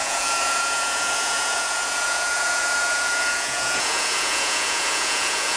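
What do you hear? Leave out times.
Small handheld hot-air gun switched on with a click.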